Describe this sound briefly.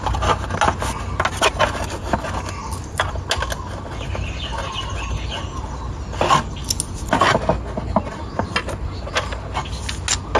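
Scattered clicks, taps and knocks as a plastic scooter front fender panel is handled and fitted into place and small metal screws are handled.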